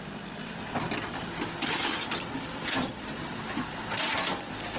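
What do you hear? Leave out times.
Crawler excavator's diesel engine running steadily, with frequent sharp clanks and knocks as the machine works through brush and timber.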